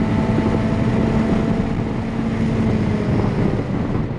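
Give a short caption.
Mazda MX-5 NC's 2.5-litre four-cylinder engine heard from inside the cabin under hard acceleration, its pitch climbing through the revs.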